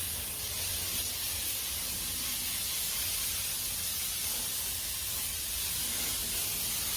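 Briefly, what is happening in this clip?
Compressed-air spray gun with a siphon cup hissing steadily as it sprays wood finish.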